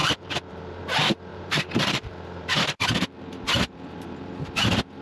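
Cordless DeWalt driver sinking screws into a drywall sheet: about ten short bursts of the motor, each a fraction of a second, with brief pauses between them.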